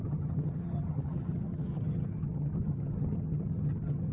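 Steady low wind rumble on the microphone, with people's voices in the background.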